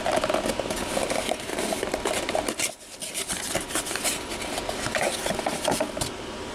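Thin cardboard box being opened by hand and a mug slid out of it: paperboard scraping and rustling, with scattered sharp clicks and taps as the flap and box are handled.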